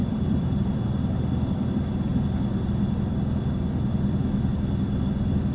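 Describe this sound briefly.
Steady, loud running rumble of a moving Trans-Siberian passenger train, heard from inside the carriage, with a few sharp clicks now and then.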